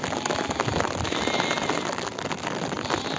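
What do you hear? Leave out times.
Steady rain pattering close by, with sheep bleating a few times in the background.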